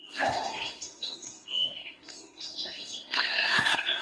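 Birds chirping and whistling in short, high phrases, with a brief rustle near the end.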